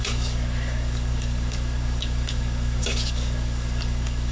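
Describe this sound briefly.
A few light clicks and taps.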